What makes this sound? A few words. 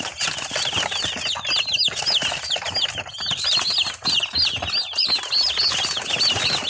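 chicks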